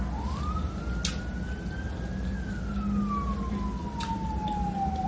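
Emergency vehicle siren in slow wail: a single tone rises, holds, slides slowly down over about three seconds, then starts rising again near the end. Underneath are a low steady hum and a couple of sharp clicks.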